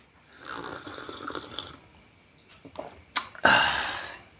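A person sipping hot coffee from a glass, slurping for a second or two, then a sharp click about three and a half seconds in and a loud breathy sound that fades out.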